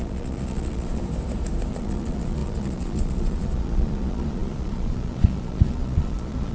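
Hand-held fine-mesh sieve shaken over a glass mixing bowl, a rhythmic scratchy rasp of flour sifting through the mesh that stops about three and a half seconds in. Then a few soft knocks of a spatula against the glass bowl as the flour is folded in.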